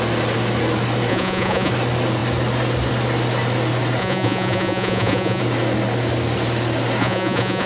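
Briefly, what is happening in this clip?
Forage chopper machine running steadily at speed, a constant low drone with the rushing, rattling noise of green fodder being fed in and shredded.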